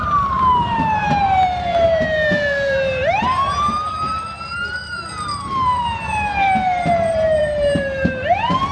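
Police car siren on a slow wail: the pitch climbs quickly, then slides down over about three seconds, repeating twice.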